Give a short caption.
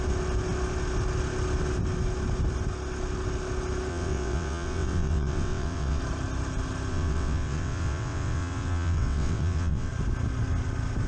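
Honda Super Cub C125's single-cylinder engine running steadily at cruising speed, with heavy wind rumble on the handlebar-mounted camera.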